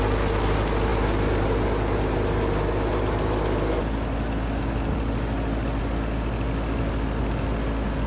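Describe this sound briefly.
Tractor engine running steadily while powering a wheat thresher, with the thresher's steady rushing hiss over the engine hum.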